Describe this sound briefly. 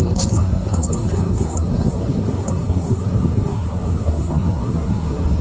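Road noise inside a moving car's cabin: a steady low rumble of tyres and engine, with a few small clicks.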